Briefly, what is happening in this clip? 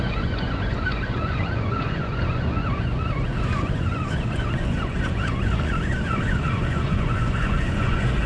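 Spinning reel being cranked, its gears giving a wavering, warbling whir, over a steady low rumble of wind and water.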